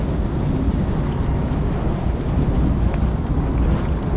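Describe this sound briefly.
Wind buffeting the microphone: a steady low noise.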